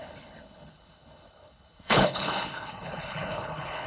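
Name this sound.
rifle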